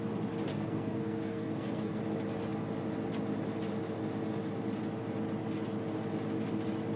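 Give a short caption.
Volvo B7RLE bus's rear-mounted diesel engine running steadily, heard from inside the passenger cabin, with scattered light rattles and clicks from the bus body.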